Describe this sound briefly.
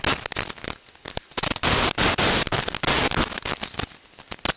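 Wire-feed welder arc crackling in a run of short bursts with brief pauses between them: tack-welding steel casters onto the stand's legs.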